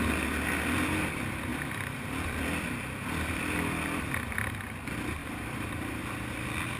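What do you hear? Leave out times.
Racing quad (ATV) engine noise, the revs rising and falling repeatedly with the throttle.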